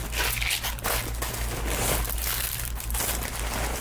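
A crinkly bag being rummaged through by hand: continuous irregular crinkling and rustling, with one louder crackle about a second in.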